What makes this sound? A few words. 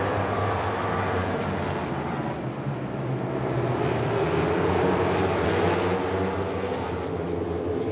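motorcycle engines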